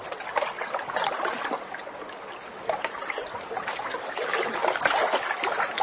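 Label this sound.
water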